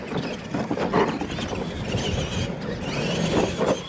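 Radio-controlled monster trucks racing on a dirt track, motors and gears giving a wavering high whine, with a sharp thump near the end as a truck lands off a ramp.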